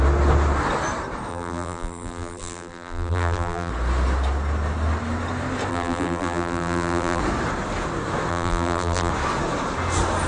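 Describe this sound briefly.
Rear-loader garbage truck running, with its engine speeding up to drive the compactor hydraulics as the packer is cycled.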